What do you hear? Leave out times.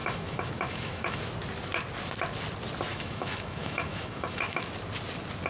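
Knife slicing garlic cloves on a wooden cutting board.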